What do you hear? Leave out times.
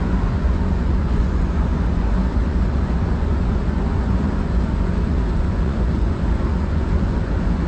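Keio Sagamihara Line commuter train running, heard from inside the car: a steady, even rumble of wheels and running gear.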